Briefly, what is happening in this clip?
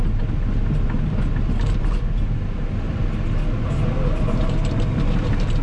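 Cat 963K track loader working: its diesel engine runs steadily under load while the tracks and machine give off rapid metallic clicks and clanks.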